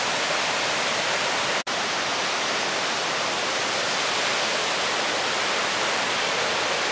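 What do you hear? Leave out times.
Steady rush of falling water from a mountain waterfall and stream.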